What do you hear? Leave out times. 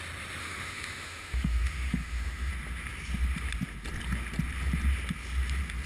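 Water rushing and spraying past a windsurf board planing over choppy water, with wind buffeting the action-camera microphone in a low rumble.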